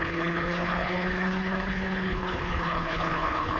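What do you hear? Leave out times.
Rotax Mini Max 125cc two-stroke kart engine heard onboard at racing speed, its pitch mostly high and steady.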